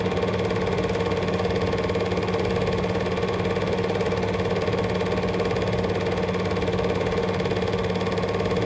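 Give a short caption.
Cine film projector running steadily: a constant mechanical whirr of the motor and film-advance mechanism with a steady hum.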